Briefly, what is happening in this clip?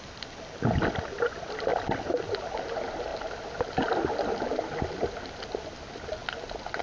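Water heard with the microphone underwater: a muffled, bubbling wash with scattered clicks and knocks.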